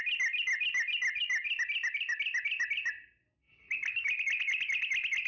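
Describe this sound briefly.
Yellow-vented bulbul singing.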